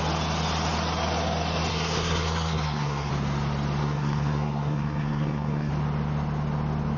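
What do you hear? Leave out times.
Classic Ford Cortina cruising at motorway speed, heard from inside the cabin: a steady engine drone under road and wind noise.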